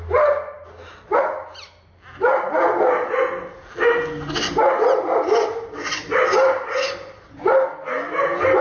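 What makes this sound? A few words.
howler monkey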